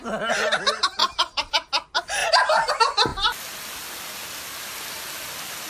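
A person laughing hard in quick repeated bursts, which cuts off about three and a half seconds in, giving way to a steady, even hiss.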